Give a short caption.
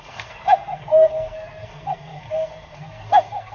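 Cuckoo clock calling the hour.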